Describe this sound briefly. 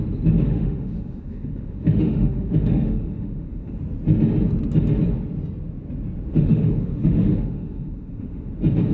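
Freight train of autorack cars rolling past: a steady rumble.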